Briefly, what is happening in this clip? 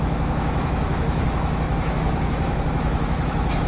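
Steady low engine drone with street traffic noise, unchanging throughout. A few light clicks of spoons on plates sound over it.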